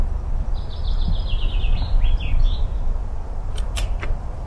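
Strong wind buffeting the microphone with a steady low rumble. A small bird sings a rapid trill of high repeated notes that step slightly down in pitch for about two seconds, and a few short sharp clicks come near the end.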